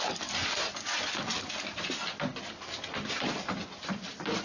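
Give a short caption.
Black Labrador playing with a tennis ball on a wooden deck: a run of knocks and scrabbles from the ball and the dog's paws on the boards.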